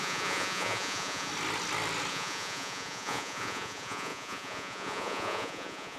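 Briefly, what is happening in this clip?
Farm tractor engines running hard in a race, the engine note stepping up and down in pitch as they accelerate.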